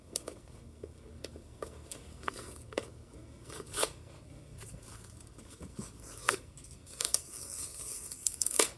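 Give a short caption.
Paper seal stickers being peeled and torn off a cardboard smartphone box, with small scratching and handling clicks on the box.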